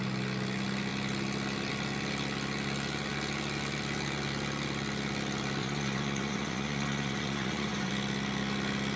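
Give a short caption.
Farmall Super M tractor engine running steadily under load while pulling a weight-transfer sled.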